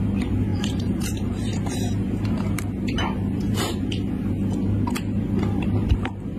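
Wet eating sounds of spiced sheep's head meat: meat pulled from the skull by hand and chewed, with short clicking mouth smacks scattered through, over a steady low hum.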